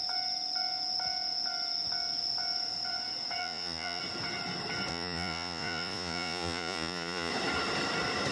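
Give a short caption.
Joban Line commuter electric train pulling out of the station and passing close by over the level crossing.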